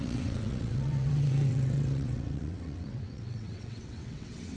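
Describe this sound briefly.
Road traffic on the street outside.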